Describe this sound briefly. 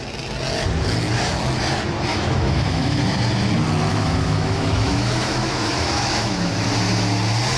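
Monster truck engines revving hard on the dirt arena floor, their pitch climbing and falling again and again as the trucks accelerate and jump, broken by several abrupt cuts.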